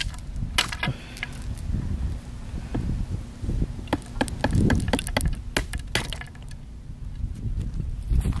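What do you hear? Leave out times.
Thin ice on swimming-pool water being jabbed and broken with a wooden stick: sharp cracks and glassy clinks of breaking ice.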